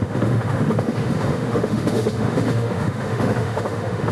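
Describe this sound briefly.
Gondwana Express passenger train running on the rails: a steady rumble and clatter of wheels on track.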